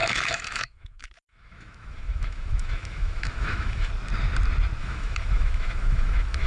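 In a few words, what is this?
dog running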